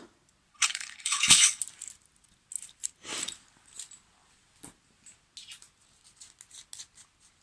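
Peppermints rattling inside a small plastic mint box in a few short bursts, loudest about half a second in, then faint clicks and clinks of small items being handled.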